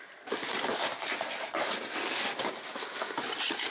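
A cardboard shipping box being opened by hand: rustling and scraping of cardboard and packing, with scattered clicks, starting about half a second in.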